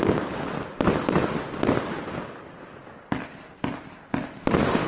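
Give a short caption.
Maxsem MC301 30 mm, 300-shot fireworks cake firing in rapid succession: a dense stream of sharp bangs and pops from launches and aerial bursts.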